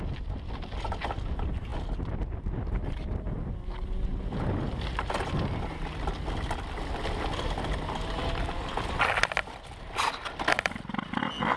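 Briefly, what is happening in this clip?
Wind buffeting and rumble while a shifter kart rolls.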